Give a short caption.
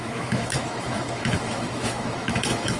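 Irregular light clicks and taps as a soldering iron and fingers work on a power-supply circuit board, desoldering a choke coil and pulling it free, over a faint steady low hum.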